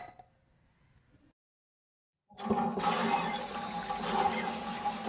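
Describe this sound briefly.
A short clink.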